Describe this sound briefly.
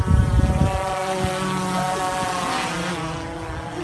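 DJI Phantom quadcopter's propellers whining overhead.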